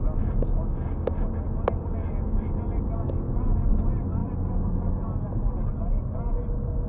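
Low, steady rumble of a car's engine and tyres heard inside the cabin while driving, with indistinct talk under it. A few sharp clicks come around one to two seconds in.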